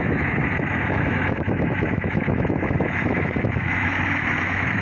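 Motor launch's engine running steadily and loudly under way, a continuous low drone.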